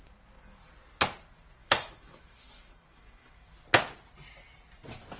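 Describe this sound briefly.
Plastic door sill plate trim on a Chevy Tahoe being pried up, its retaining clips popping loose with sharp snaps.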